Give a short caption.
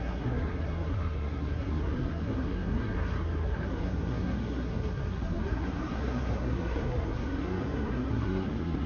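Can-Am ATV engine running steadily under way at low speed.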